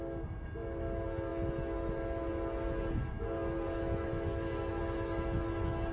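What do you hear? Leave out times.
Air horn of CSX freight train 518's lead diesel locomotive sounding for the Pryor Street grade crossing: a multi-note chord held in long blasts with brief breaks between them, growing louder as the train approaches.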